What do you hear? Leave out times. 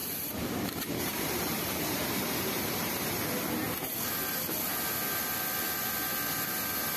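Yamato industrial flatlock sewing machine stitching a T-shirt hem, running in several short spells with a steady whine and stopping briefly between them as the fabric is repositioned. Under it is a constant loud machine din.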